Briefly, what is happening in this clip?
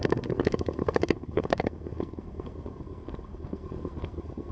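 Cessna 182RG's six-cylinder Lycoming engine and propeller running at low power on the ground, heard from inside the cockpit. The engine noise rises and falls, with scattered crackling clicks and rattles.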